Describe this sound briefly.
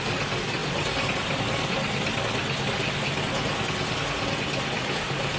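Engine of a slow-moving vehicle heard from on board, running at a steady low note.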